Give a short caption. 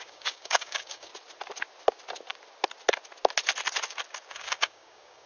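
Dry fallen leaves crackling and rustling faintly under a person's footsteps and movements as he walks through leaf litter.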